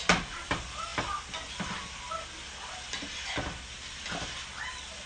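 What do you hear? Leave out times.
Mixed vegetables sizzling in a hot pan while being stirred, the stirring utensil scraping and clacking against the pan.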